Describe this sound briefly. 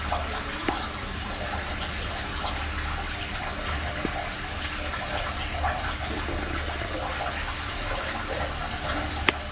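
Water spraying and streaming steadily over an ACTAtek biometric access terminal in a water test of its IP65 rating.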